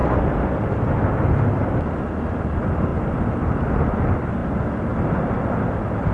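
Yamaha Sniper 150 motorcycle on the move: steady wind and road noise on the rider's microphone, with no clear engine note standing out.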